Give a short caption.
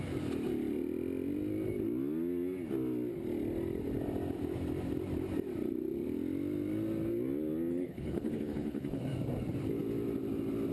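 Yamaha Blaster ATV's single-cylinder two-stroke engine being ridden hard, revving up and down with the throttle and gear changes.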